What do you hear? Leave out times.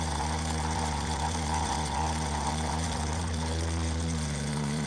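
A Sea-Doo XP jet ski's engine running at steady speed.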